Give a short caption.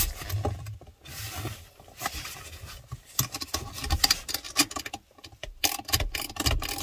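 Irregular light metallic clicks and rattles of a spanner working the handbrake cable adjuster nut at the base of the handbrake lever.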